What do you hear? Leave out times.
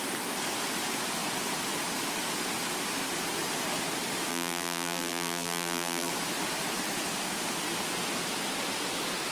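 Waterfall and whitewater creek rushing over rocks.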